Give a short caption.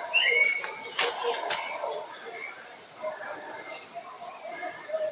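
A sabiá thrush singing.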